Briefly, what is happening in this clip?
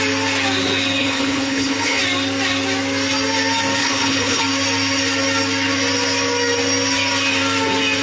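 Electric angle grinder with a hoof-trimming disc running and grinding a cow's hoof.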